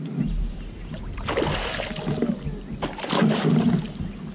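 A hooked smallmouth bass thrashing at the surface right beside a kayak. It splashes twice, once about a second in and again about three seconds in.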